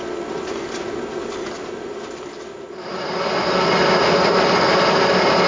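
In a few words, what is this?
lathe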